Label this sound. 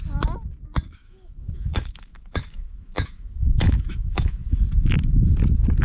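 hand tool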